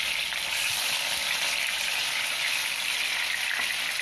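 Minced-meat cutlets frying in vegetable oil in a pan: a steady crackling sizzle, with a couple of faint clicks as a spatula turns them.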